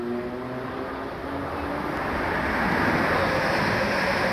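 New Greater Anglia electric passenger train passing through the station at speed without stopping: the rushing rumble of wheels on rail builds over the first few seconds and stays loud as the carriages sweep by.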